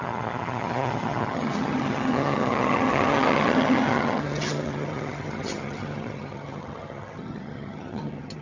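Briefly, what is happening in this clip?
Street traffic: cars and trucks driving past, their engine hum and tyre noise swelling and fading as each vehicle passes.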